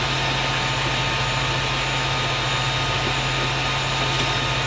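Model railway diesel shunter running slowly along the track, a steady low motor hum with a faint high whine.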